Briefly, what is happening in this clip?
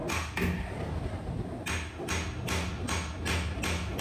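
Hammer tapping a steel punch held against brass sheet on a metal stake, each blow a sharp ringing metallic strike.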